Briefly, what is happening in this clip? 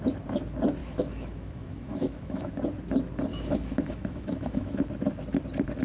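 A thin wooden stick stirring a thick shampoo-and-oil mixture in a small glass bowl.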